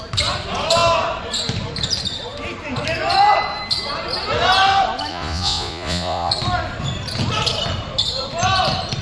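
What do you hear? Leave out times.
Basketball game in a gym: a ball bouncing on the hardwood court amid voices of players and spectators calling out, echoing in the large hall.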